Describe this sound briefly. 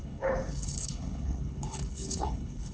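Close handling noise of fingers working at a cord caught around a kitten's neck: rustling and scraping with a few short clicks and tearing-like bursts.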